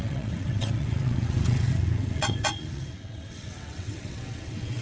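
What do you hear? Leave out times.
Low rumble of street traffic that rises and falls.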